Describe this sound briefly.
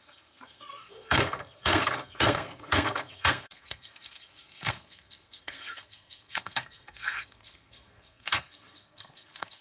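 Meat cleaver chopping through a fish on a wooden chopping board.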